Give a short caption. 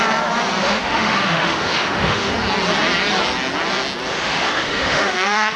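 Several 80cc two-stroke motocross bikes buzzing at once, their engines revving up and down in overlapping, rising and falling pitches as they race round the dirt track.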